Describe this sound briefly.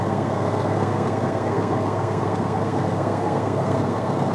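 Light airplane's piston engine and propeller running steadily at low power, heard from inside the cockpit.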